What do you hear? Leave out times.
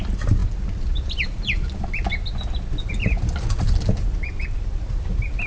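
Baby chicks and other young poultry peeping: scattered short, high chirps in small clusters, over a low steady rumble.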